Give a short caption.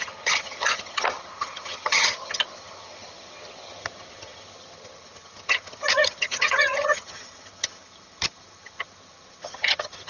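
Scattered clicks, knocks and light metallic clinks of small tools, wires and parts being handled on a workbench.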